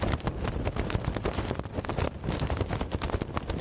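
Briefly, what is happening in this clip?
Storm wind battering a Pumori mountain tent, heard from inside: the fabric flaps and snaps in fast, dense cracks over a steady rush of wind. The gusts are strong enough to bend the tent's poles and push the roof in.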